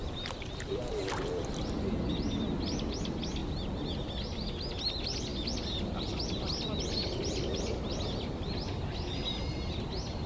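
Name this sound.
bird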